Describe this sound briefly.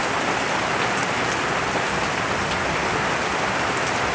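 Steady rain falling.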